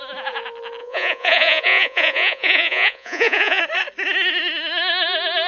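Laughter track: giggling and laughing in short, wavering bursts, broken by brief gaps, over a steady held tone that shifts pitch a few times.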